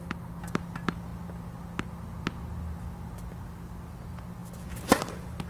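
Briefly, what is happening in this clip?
Tennis balls bounced on a hard court before a serve: scattered sharp knocks.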